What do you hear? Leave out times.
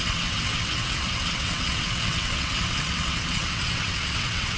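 Emergency vehicles idling: a steady low engine rumble.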